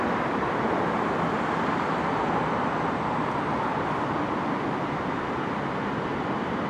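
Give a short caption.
CSR Puzhen metro train moving slowly through a rail depot over a steady background rumble.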